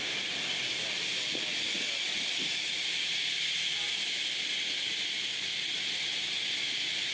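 Massed roost chorus of thousands of great-tailed grackles calling at once: a steady, high-pitched wash of chatter, with a few fainter single calls showing through it.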